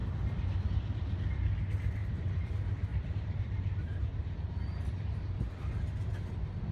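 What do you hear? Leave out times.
Norfolk Southern diesel locomotives passing close by, led by a GE Dash 9-40CW, with a steady low engine rumble and wheel noise.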